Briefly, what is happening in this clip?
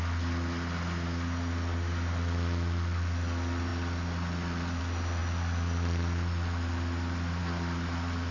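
Airship engines and propellers droning steadily, heard from inside the gondola.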